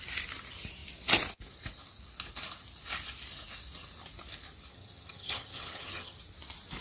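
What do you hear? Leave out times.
Leaves rustling and fruit stems snapping as small fruits are picked by hand from a tree branch, in irregular crackles, over a faint steady high insect drone.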